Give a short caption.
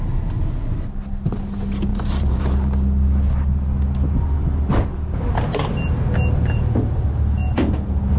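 Cabin noise of a Ford on the move: a steady low engine and road rumble.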